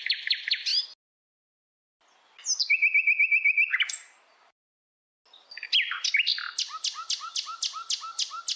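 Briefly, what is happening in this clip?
Sikatan londo singing.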